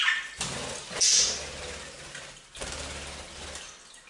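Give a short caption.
Budgies chirping and squawking in about a dozen short, loud, harsh calls, with a small pet water fountain trickling faintly underneath.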